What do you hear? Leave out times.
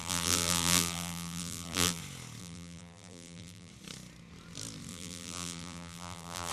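Motocross dirt bike engines being ridden hard on a dirt track, revving up and down with throttle and gear changes.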